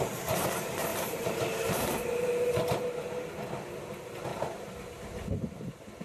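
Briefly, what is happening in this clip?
Electric SkyTree Train 634 passing close by as it accelerates after departure, its wheels clicking over the rail joints.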